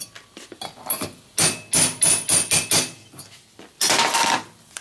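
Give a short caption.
Light hammer taps on a seal installation tool, driving a valve stem seal down onto the valve guide of a Harley-Davidson Sportster Ironhead cylinder head.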